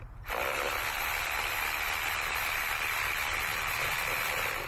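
Cordless electric ratchet running steadily for about four and a half seconds as it turns a spark plug socket, starting abruptly about half a second in and stopping near the end.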